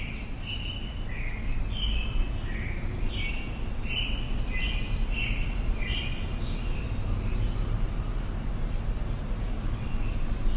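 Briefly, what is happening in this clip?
Several songbirds singing in woodland, short chirping phrases overlapping one another, over a steady low rumble of outdoor ambience.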